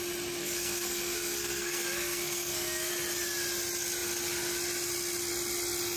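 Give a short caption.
Vacuum motor of an upholstery extractor running with a steady hum, while a drill-driven brush scrubs foamed fabric seat upholstery.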